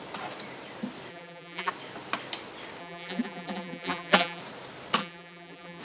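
Scattered light clicks and taps of fingers on the plastic face of a 2005 Chevrolet Suburban instrument cluster as gauge needles are pressed back onto their stepper-motor shafts. The clicks come irregularly, about a dozen of them, with two louder ones about halfway through and near the end.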